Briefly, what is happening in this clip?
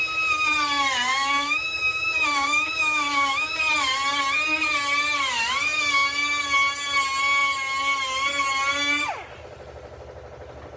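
Pneumatic cutoff tool whining as its wheel cuts through quarter panel sheet metal, the pitch dipping each time it bites.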